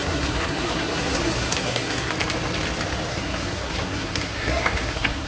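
A flock of sheep moving over grass: a dense, steady scatter of small ticks and rustles from many hooves on the turf, over a low rumble.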